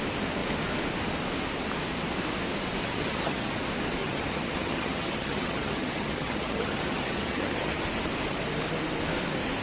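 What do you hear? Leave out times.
Steady, even rushing noise.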